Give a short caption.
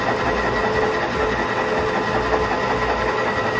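Full-size metal lathe running at a steady speed, with an even high whine over its gear hum. A centre drill in the tailstock is fed into the spinning brass bar to spot a centre dimple.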